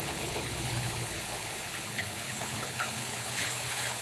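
Toyota FJ Cruiser's 4.0 L V6 running low and steady as the truck creeps through a flooded mud rut, under a steady hiss of water and mud, with a few faint ticks.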